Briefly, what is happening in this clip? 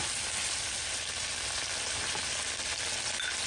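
Vegetables and egg sizzling steadily in a frying pan as cooked white rice is added.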